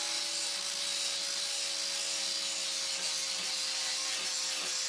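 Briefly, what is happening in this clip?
Angle grinder running on steel, its motor note sagging slightly under load.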